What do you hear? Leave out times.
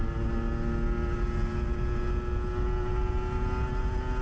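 Kawasaki Ninja RR 150 two-stroke single with an Eighty Racing aftermarket exhaust, running under load over a heavy low rumble.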